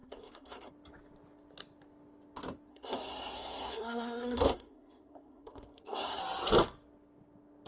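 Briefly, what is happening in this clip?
Makita cordless drill-driver driving mounting bolts through a steel TV mount bracket into the back of a television.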